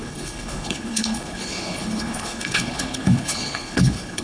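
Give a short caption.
Scattered light clicks and taps of small metal tools and tiny screws against a smartphone's frame during disassembly, about half a dozen.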